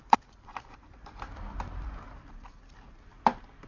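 Scattered small clicks and taps of a tool and fingernail prying a small cable connector loose from behind an iMac's video card, with two sharper clicks, one right at the start and one about three and a half seconds in.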